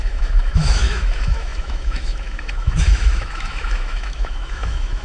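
Choppy sea water sloshing and gurgling around a camera held at the surface, with a steady low rumble and two louder splashes, one about a second in and one about three seconds in.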